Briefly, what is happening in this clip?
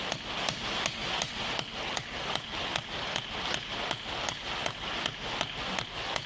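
A hammer driving a wooden wedge, cut from a 4x4, tight into a gap between concrete blocks, to brace a cracked block wall.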